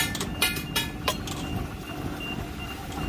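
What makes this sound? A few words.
spatula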